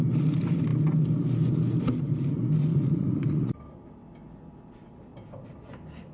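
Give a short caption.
Loud steady rumble with crackling of a plastic bag around fish as it is handled close to the microphone.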